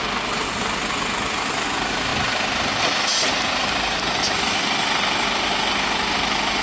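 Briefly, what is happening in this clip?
A truck engine idling steadily, with a constant hiss over it.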